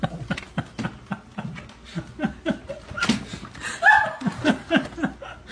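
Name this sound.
laughter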